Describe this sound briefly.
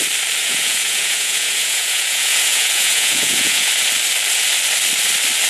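Homemade potassium nitrate–sugar rocket motor burning on a static test stand with a loud, steady hiss.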